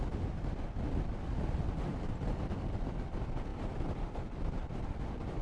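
Steady wind rush buffeting the microphone of a rider on a moving BMW K1200RS motorcycle, with the bike's engine and road noise underneath, holding an even level at cruising speed.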